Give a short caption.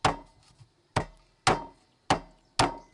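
Metal cleaver chopping on a thick round wooden chopping block.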